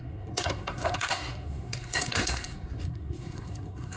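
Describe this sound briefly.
Sharp metal clicks and taps, in irregular clusters, as a screwdriver works the pivot pin out of a motorcycle's stock foot-peg bracket on a Yamaha XT250.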